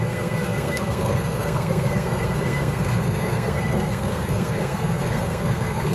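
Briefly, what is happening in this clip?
Meat washing machine running: water churning and splashing hard in its stainless-steel tank over the steady hum of the machine's pump.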